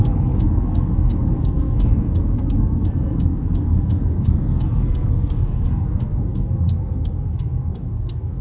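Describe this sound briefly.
Honda CR-V heard from inside the cabin.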